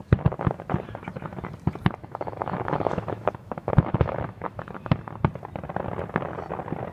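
Aerial fireworks going off in a rapid, irregular barrage of sharp bangs, several a second.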